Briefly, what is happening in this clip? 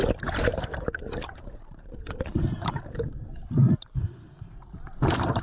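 Seawater sloshing, gurgling and splashing around a diver's action camera as it bobs in and out of the water at the surface, with uneven knocks and swells of noise.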